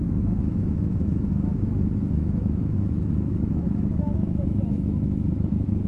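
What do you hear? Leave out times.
Motorcycle riding noise.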